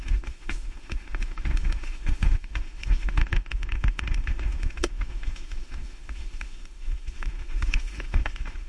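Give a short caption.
Mountain bike riding fast down a dirt singletrack, its frame and parts rattling and clattering irregularly over roots and bumps, with a steady low wind rumble on the microphone.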